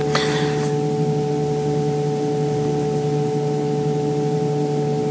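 A steady electrical hum with several overtones, the recording's background hum, with one faint click just after the start.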